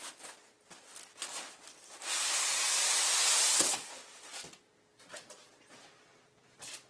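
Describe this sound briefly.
A cardboard box being unpacked.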